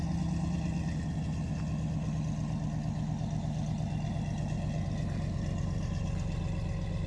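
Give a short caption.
Ram 1500's 5.7-litre Hemi V8, fitted with a new Greene Racing camshaft, just after firing up.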